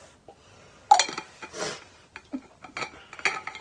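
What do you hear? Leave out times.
Metal water bottles and a metal bowl being handled.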